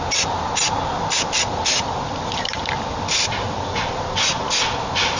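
Aerosol spray-paint can fired in a quick series of short spritzes, about two a second, as paint is dabbed through a stencil, with a single sharp click about two and a half seconds in.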